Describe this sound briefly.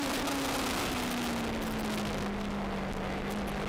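A race car's engine running hard on track, its note rising and falling in long sweeps as it speeds up and slows down. The sound stays loud throughout, with steady rushing noise underneath.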